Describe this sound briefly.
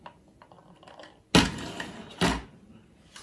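Plastic toy food skewers clattering in a paper cup as it is picked up and handled: rapid runs of light clicks.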